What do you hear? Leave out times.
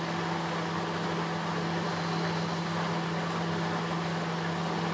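Fisher & Paykel AquaSmart top-load washing machine spinning its basket at a steady speed. Its direct-drive motor gives a steady low hum with no change in pitch.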